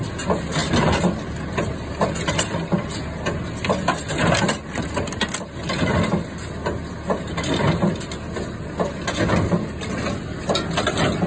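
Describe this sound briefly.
Massey Ferguson MF 12 square baler running, with its freshly rebuilt plunger and new chains.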